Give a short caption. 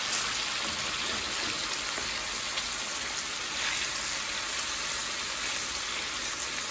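Meat frying in hot oil in a pan: a steady sizzle.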